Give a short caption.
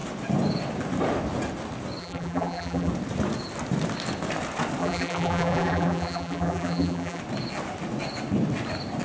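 A horse's hoofbeats on the dirt footing of an arena as it trots and canters around its handler, light irregular thuds.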